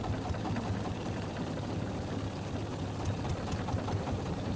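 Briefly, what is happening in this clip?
Motorboat engine running steadily, a loud continuous low hum.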